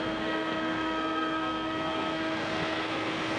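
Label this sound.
RC plane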